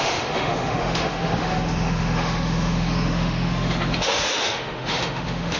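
A JCB backhoe loader's diesel engine runs steadily while its arm pushes through corrugated metal sheeting, with scraping and crashing of the sheets. The engine hum drops away briefly about four seconds in, during a louder clatter.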